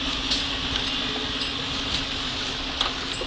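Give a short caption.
Inside the cab of a 4WD driving a rough dirt trail: the engine runs steadily while loose gear rattles and clinks with the bumps.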